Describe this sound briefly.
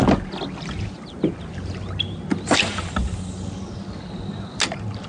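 A cast with a baitcasting rod and reel: a sharp swish.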